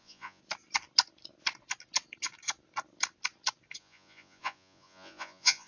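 Nursing kitten suckling at its mother cat's teat, making a quick run of quiet, sharp clicking smacks about four a second, with a short pause and a few more clicks near the end.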